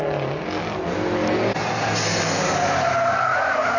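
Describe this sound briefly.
Lancia Delta Integrale rally car's turbocharged four-cylinder engine revving hard, its pitch repeatedly rising and falling.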